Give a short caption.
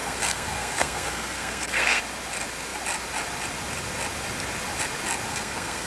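Field ambience.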